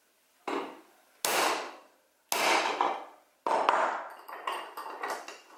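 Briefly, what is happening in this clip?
Hammer blows on a 3D-printed plastic part clamped in a metal vise.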